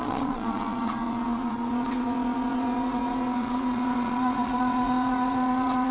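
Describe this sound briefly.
Honda Cup race car's engine heard from inside the cabin at full throttle.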